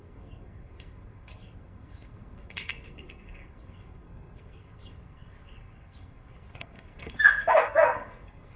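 Chocolate Labrador puppy giving a quick run of about three short, high-pitched yips near the end.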